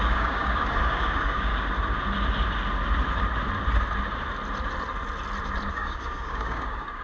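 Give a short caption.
Go-kart engine running under way.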